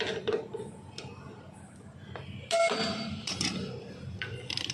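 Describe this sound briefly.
Scattered metal clicks and clinks of steel pliers and drum-brake return springs and shoe hardware being handled.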